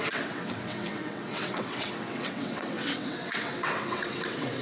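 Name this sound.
milling machine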